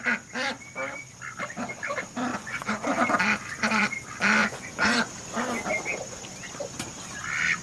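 Small flock of domestic ducks quacking and chattering, with many short calls in quick succession.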